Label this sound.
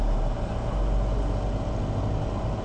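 fuel pump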